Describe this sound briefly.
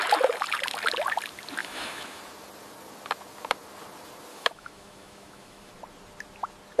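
Water dripping and trickling, with many small irregular drips and plops.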